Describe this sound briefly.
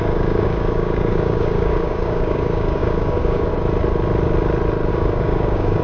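Motorcycle running steadily on the move, with an even engine note over a low rumble of road and wind noise.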